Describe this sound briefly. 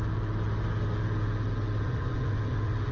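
Rotax 582 two-stroke engine and propeller of a home-built gyroplane running steadily at flight power.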